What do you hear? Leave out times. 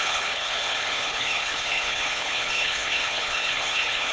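Cinder countertop grill searing steaks under its closed lid.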